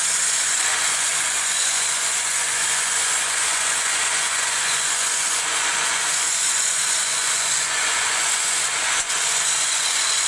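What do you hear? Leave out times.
Belt-driven wood lathe running steadily while a hand-held turning chisel cuts a spinning wooden bed leg, giving a continuous hiss of shavings over a low hum that comes and goes.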